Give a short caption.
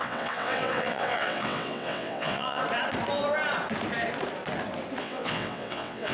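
Basketball bouncing on a gym floor in sharp, scattered thuds, over the voices of players and spectators.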